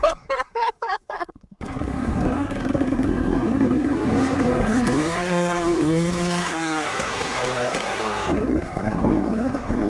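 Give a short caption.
Two-stroke KTM 300 EXC enduro bike engine revving, its pitch climbing and falling.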